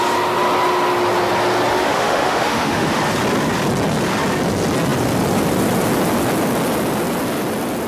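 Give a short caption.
Drift cars running hard, engine and tyre noise blending into a steady rushing sound.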